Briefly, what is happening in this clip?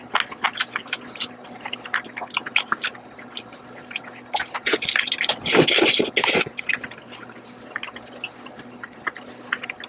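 Close-up eating sounds.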